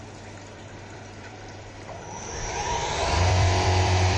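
Home-built CNC vertical mill starting a program: faint coolant trickle, then about two seconds in the spindle spins up and the flood coolant sprays onto the part, the sound rising over a second into a loud, steady machine run with a low hum.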